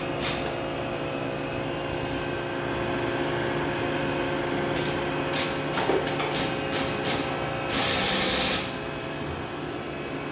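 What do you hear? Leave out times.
Surface grinder running steadily with a hum of fixed tones from its motor and spindle.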